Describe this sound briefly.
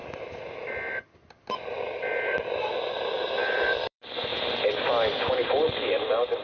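A NOAA Weather Radio broadcast voice coming through the small speaker of a Midland weather alert radio, thin and narrow-sounding, with a couple of brief dropouts early on.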